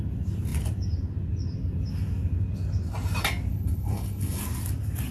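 A few light clicks and taps of tools and small metal parts being handled, over a steady low rumble.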